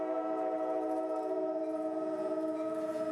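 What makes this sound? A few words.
train horn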